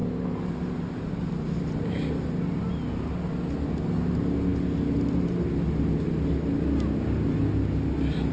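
A motor vehicle's engine running, a low steady hum that gets louder about halfway through and cuts off abruptly near the end.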